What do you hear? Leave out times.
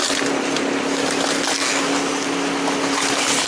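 Hands rummaging in a soft fabric tackle bag, giving rustling and small clicks and clinks from things inside.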